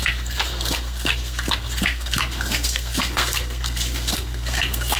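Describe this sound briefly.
Dog lapping water from a stainless steel pet water fountain: a fast, irregular run of wet licks and small splashes, over a steady low hum.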